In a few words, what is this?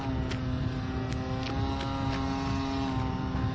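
RC plane propeller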